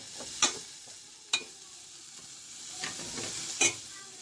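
Meat sizzling as it fries in oil in a stainless steel pot. A spoon stirs it and clinks sharply against the pot three times.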